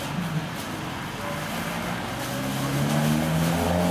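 A motor vehicle's engine running steadily behind a hiss of background noise, its low hum building and growing louder toward the end.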